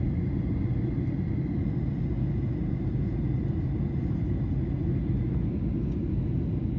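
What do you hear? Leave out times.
Steady cabin drone of a Boeing 737-900ER heard from inside the passenger cabin: a low, even rumble of engines and airflow with a thin, steady whine above it.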